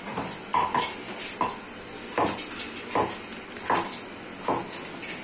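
Knife slicing peeled raw potatoes on a wooden cutting board, the blade knocking the board with each cut, about once every three-quarters of a second.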